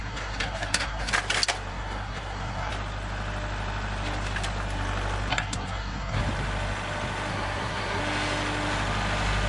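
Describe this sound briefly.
A Kubota tractor's diesel engine running steadily while its loader grapple crushes a thin aluminum ladder, with many sharp crunches and clanks of bending and snapping metal at irregular moments.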